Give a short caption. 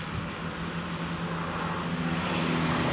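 A minivan driving past on a wet road.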